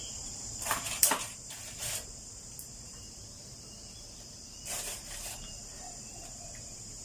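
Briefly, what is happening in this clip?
Pot of chicken feet in turmeric broth heating on the stove.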